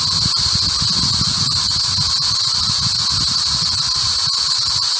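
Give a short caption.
Ghost Radio (spirit-box) output: steady static hiss with a constant high-pitched whine on top, and patchy low, garbled sound under it for the first two-thirds or so.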